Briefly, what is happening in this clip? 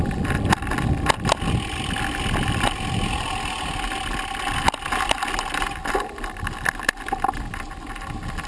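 Mountain bike riding over a rough dirt and gravel forest road, heard from a camera mounted on the bike: a steady rolling rumble and rattle with frequent sharp knocks from bumps.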